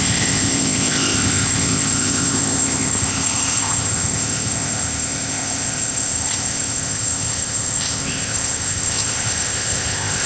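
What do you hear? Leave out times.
A steady, thin, high insect drone, with an engine passing by.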